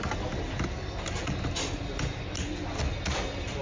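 Laptop battery pack being set into its bay in the plastic chassis and pressed into place: a run of light clicks and taps, about eight over a few seconds, the sharpest a little past the middle.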